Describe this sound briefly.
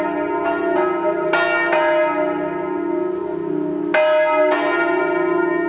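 Peal of swinging church bells from a ring of bronze bells tuned to a diatonic scale on E-flat, several bells striking in an uneven overlapping pattern.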